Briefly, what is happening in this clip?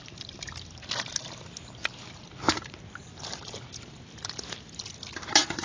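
Hands and fish splashing and squelching in a shallow, water-filled mud hole as live fish are grabbed out of it, with irregular sharp splashes and sloshes throughout.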